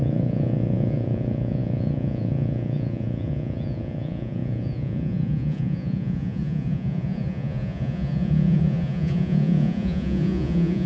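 A motor running steadily with a low, even hum that swells a little about eight and a half seconds in, with faint high chirps repeating over it.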